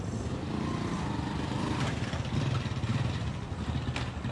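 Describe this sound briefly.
A motor engine running steadily as a low hum.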